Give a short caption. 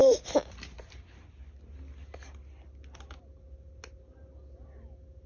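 Toddler giggling and squealing.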